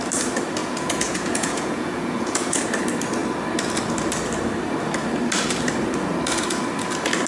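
Fingers typing on a laptop keyboard: faint, quick keystrokes with a few louder key clicks here and there.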